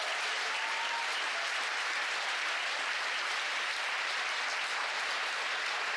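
A large congregation applauding, a steady, even clapping that holds for several seconds.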